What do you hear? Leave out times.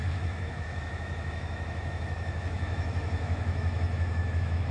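Diesel locomotive pulling out with a passenger train.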